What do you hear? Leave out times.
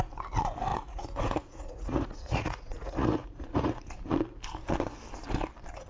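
Close-up biting and chewing of crunchy blue ice clumps.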